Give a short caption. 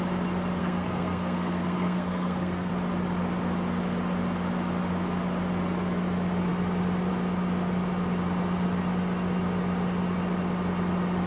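GO Transit commuter train's diesel locomotives idling at a standstill with a steady low hum.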